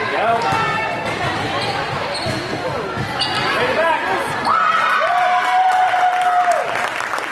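A volleyball rally on a hardwood gym court: the ball is struck and bounces with sharp smacks, under players' shouts and calls. About four and a half seconds in comes one long held shout lasting about two seconds.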